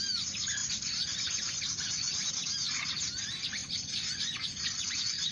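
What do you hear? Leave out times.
Many small birds chirping and twittering at once in a continuous dense chorus of short high calls.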